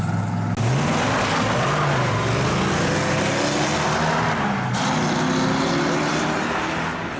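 A car pulling away and accelerating past, its engine pitch rising and dropping again as it changes gear, over loud road noise.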